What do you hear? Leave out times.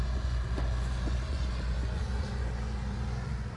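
Hydraulic excavator's diesel engine running steadily with a low drone, with scattered knocks of soil and rock being moved.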